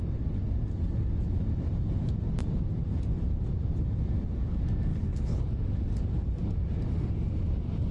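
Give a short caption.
Shinkansen bullet train running at speed, heard from inside the passenger cabin as a steady low rumble.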